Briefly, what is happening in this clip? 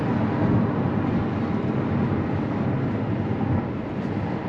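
Abarth 500e electric hatchback on the move: a steady rumble of road and tyre noise.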